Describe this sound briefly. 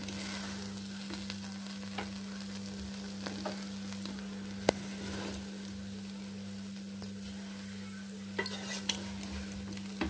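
Wooden spatula stirring and turning cooked biryani rice in a pot, with scattered small clicks of the spatula against the pot, over a steady low hum.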